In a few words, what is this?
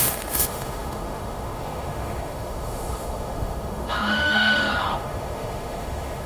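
waterfowl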